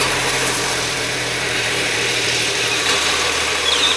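A motor vehicle engine running steadily at low revs, over a steady hiss; its hum drops and changes about three seconds in. A few short high chirps near the end.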